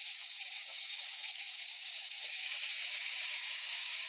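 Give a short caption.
Pieces of pig's trotter frying in hot oil in a pan.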